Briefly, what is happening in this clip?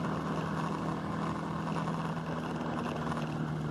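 Motorcycle engine running steadily at cruising speed, heard from the onboard camera with wind and road noise.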